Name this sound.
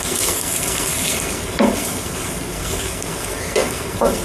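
frying chicken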